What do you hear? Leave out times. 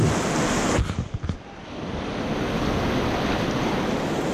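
River rapids rushing steadily around an inflatable raft.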